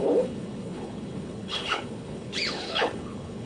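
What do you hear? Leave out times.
African grey parrot calling.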